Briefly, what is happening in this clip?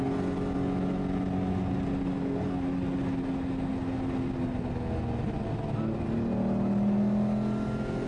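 Race- and rally-prepared Jaguar XJ6's straight-six engine pulling hard at speed, heard from inside the cabin. It holds a fairly steady pitch.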